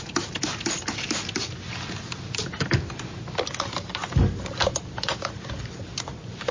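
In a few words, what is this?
spray bottle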